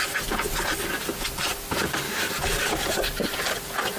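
A box being unpacked by hand: scattered light rustles, scrapes and small taps of packaging.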